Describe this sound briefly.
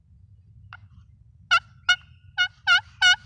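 Turkey calling.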